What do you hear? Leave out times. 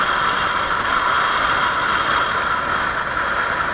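Riding noise from a bicycle rolling along a paved path: a steady hiss and hum of tyres and passing air, with some light rattle.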